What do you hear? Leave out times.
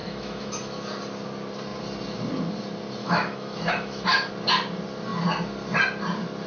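Dogs barking in short, separate barks.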